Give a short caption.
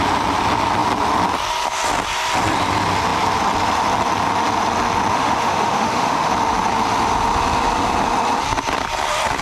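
Parkside 20 V battery-powered chainsaw running under load while cutting wood. Its electric motor and chain give a continuous high whine whose pitch wavers slightly as the chain bites, with a few brief dips.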